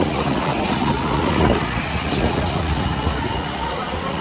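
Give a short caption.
City street traffic: motorcycle taxis running along the street close by, under a heavy, uneven low rumble.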